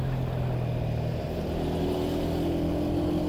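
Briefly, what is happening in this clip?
Honda CD125 motorcycle engine running on the move.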